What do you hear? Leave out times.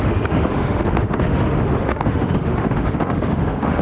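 Strong, gusty wind buffeting the camera's microphone, a loud rumble with rushing gusts.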